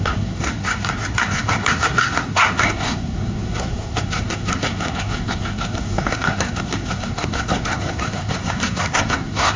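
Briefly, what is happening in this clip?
Pressed powder eyeshadow being scraped and crumbled out of its palette pans with a small clear plastic tool.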